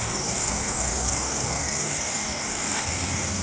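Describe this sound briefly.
A steady, high-pitched chorus of insects in coastal bush, with wind buffeting the microphone as an uneven low rumble that comes and goes.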